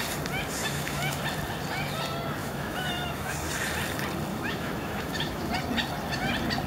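Birds calling: many short, quick rising chirps repeating throughout, over a faint low steady hum.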